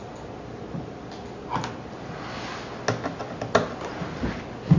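Scattered light clicks and taps of a small screwdriver working the keyboard screws of a Dell Inspiron 1720 laptop. The clicks come irregularly, mostly in the second half.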